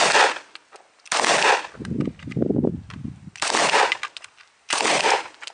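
Four single gunshots spaced one to two seconds apart, each ringing out briefly, with light metallic tings among them.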